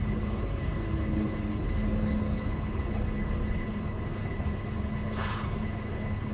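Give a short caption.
Steady hum and rumble of the onboard equipment inside a Newag Impuls 2 electric multiple unit standing at a station.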